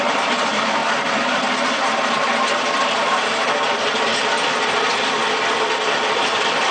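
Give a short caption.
Simex T600 cutting wheel on a Mustang 2076 Turbo skid steer grinding a trench through concrete, over the steady run of the loader's turbo diesel engine under load. It is one continuous, even grinding and engine noise with no breaks.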